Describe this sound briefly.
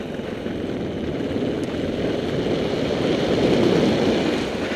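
KTM 690 Enduro R's single-cylinder four-stroke engine running while the bike rides a dirt road, mixed with wind rush on the microphone.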